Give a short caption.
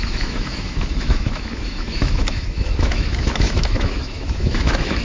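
Mountain bike riding fast downhill over a dirt trail strewn with dry leaves: wind buffeting the microphone, tyres rolling over dirt and leaves, and the bike rattling and knocking over bumps.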